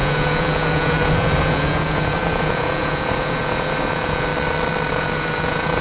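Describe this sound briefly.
Syma X5C-1 quadcopter's small brushed motors and propellers whining steadily, heard through its onboard camera's microphone.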